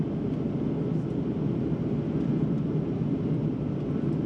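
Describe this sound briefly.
Steady low roar of an Airbus A330's jet engines and rushing air, heard inside the passenger cabin in flight after takeoff. A few faint clicks sound now and then.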